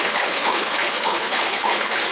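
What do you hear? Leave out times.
DXDC15A coffee bag packing machine running at speed: a steady, rapid clatter of many small metallic clicks, pulsing in a regular rhythm.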